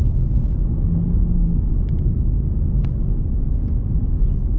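Car driving on the road: a steady low rumble of road and engine noise, with a brief hum just over half a second in and a couple of faint ticks.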